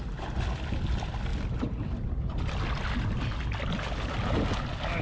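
Water splashing as a hooked sierra mackerel thrashes at the surface beside the boat's hull, growing stronger in the second half as it is grabbed, over a steady rumble of wind on the microphone.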